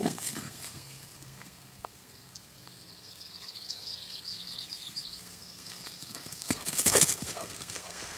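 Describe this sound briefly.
Outdoor ambience with birds chirping on and off in the background, over a faint steady low hum. Several loud rustles of movement through grass and brush break in.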